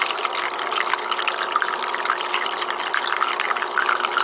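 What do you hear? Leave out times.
Water trickling and splashing steadily as it cascades down the tiered basins of a small resin tabletop waterfall fountain.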